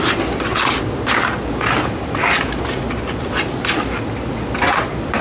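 A plastic card dragging gesso across glued book-page paper on a canvas board, in a quick series of short scraping strokes.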